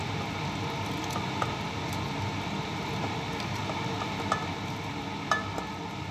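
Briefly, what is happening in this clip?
Thick cooked sauce poured and scraped from a pan into a blender jar, with scattered sharp taps of spoon on pan and jar over a steady hiss.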